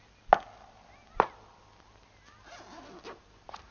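Two sharp knocks about a second apart, a boot's high heel striking the tiled floor, each with a short ringing tail from the tiled room. Then a short rustle of handling and a light click near the end.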